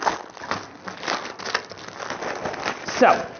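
A plastic-wrapped pack of polypropylene button envelopes being opened and the thin plastic envelopes pulled out, giving a string of irregular crinkles and rustles.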